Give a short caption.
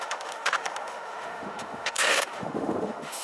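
Irregular sharp knocks and clatters of a long tongue-and-groove soffit strip being pushed and tapped into place overhead, about six louder hits.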